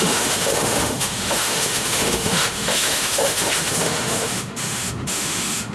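Steady hiss of pressurised spray equipment on a cooling-tower coating job, cutting out briefly about three times in the second half.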